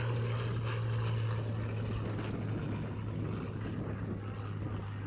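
Spitfire Mk Vb's Rolls-Royce Merlin V12 engine droning steadily as the fighter flies past in a display, its pitch sinking slightly as it draws away.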